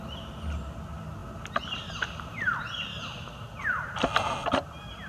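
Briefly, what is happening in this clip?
Newborn macaque squeaking and whimpering at its mother's chest: several short, high squeaks that fall in pitch.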